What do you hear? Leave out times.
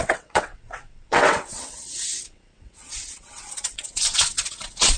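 Foil trading-card packs being torn open and their wrappers crinkled by hand: a run of short, sharp rips and crackles at irregular intervals.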